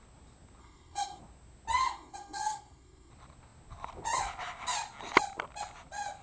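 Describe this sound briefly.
Rubber chicken toy squeaking again and again as a dog chews it: quick runs of short squeaks in several bursts.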